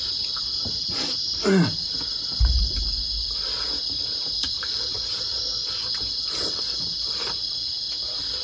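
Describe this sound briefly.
Steady chorus of crickets chirring.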